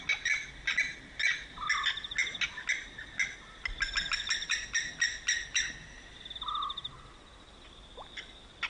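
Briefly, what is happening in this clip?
Blacksmith lapwings (blacksmith plovers) giving their metallic 'tink' calls, like a hammer on an anvil.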